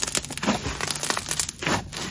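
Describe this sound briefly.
A super thick, dry jelly slime being squished, pressed and folded by hand, giving an irregular run of sticky clicks, crackles and small air-bubble pops.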